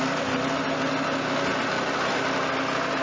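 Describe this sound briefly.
Small engine running a six-blade grass chopper steadily as fodder grass is fed in and cut, with a few short bursts of chopping noise as stalks go through the blades.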